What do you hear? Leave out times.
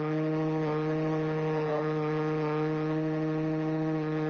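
Engine of a radio-controlled airplane running steadily in flight, picked up by an onboard camera, with rushing wind. The engine note holds an even pitch, dipping slightly a few times.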